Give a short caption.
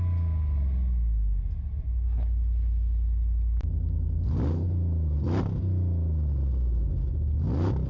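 A 2008 Jeep Commander's 5.7 L Hemi V8 running with a steady low rumble and revved in short blips.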